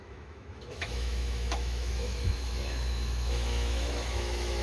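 A loud, steady, low mains hum from the amplifier system comes on with a click about a second in, as a signal cable is plugged into the input of a live Crown power amplifier. Another click follows shortly after.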